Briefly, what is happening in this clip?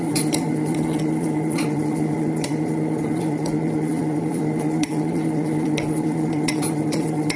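Metal fork clinking and scraping against a ceramic bowl while mashing cooked liver, in irregular clicks, over a steady mechanical hum.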